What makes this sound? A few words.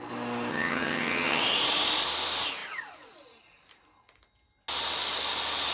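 table saw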